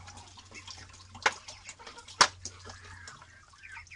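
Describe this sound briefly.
A flock of young ducks calling and chattering as they crowd around and feed on wet mash. A few sharp knocks come through.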